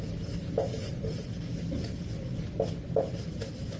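Marker pen writing on a whiteboard, faint, with a few short taps as the tip meets the board.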